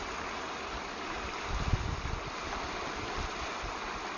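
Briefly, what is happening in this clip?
Wind buffeting the microphone in uneven low gusts over a steady hiss of moving air and river water.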